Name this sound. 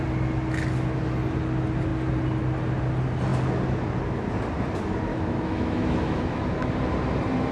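traffic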